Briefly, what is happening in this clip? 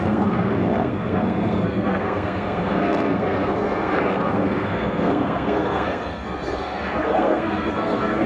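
A Dassault Rafale fighter's twin jet engines making loud, continuous jet noise as it manoeuvres through its display.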